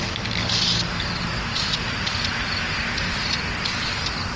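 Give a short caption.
Aerosol spray paint can hissing in many short bursts as brown paint is sprayed onto a plastic goose decoy.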